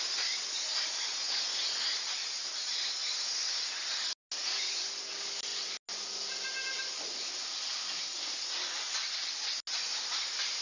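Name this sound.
steam cleaner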